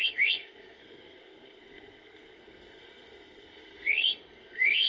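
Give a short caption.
A songbird singing clear whistled notes: a few single rising notes in two short phrases.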